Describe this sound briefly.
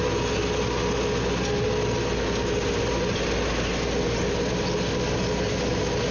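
Massey Ferguson 4x4 tractor's diesel engine running steadily under load, heard close up from the driver's seat as it pulls through a flooded, muddy paddy field. The sound is loud and even throughout, with a constant whine over the engine's rumble.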